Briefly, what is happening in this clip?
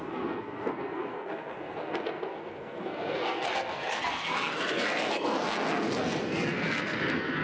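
Jet engine noise from a Lockheed Martin F-22 Raptor's twin Pratt & Whitney F119 turbofans as it manoeuvres overhead.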